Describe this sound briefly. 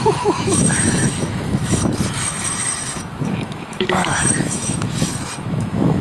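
Small spinning reel on an ultralight ice-fishing rod being cranked against a fish, its gears and drag making light clicking and ratcheting sounds.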